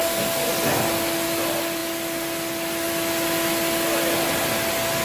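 Steady whirring noise of running shop machinery, with a steady hum tone throughout and a lower tone that holds from about half a second in until past the middle.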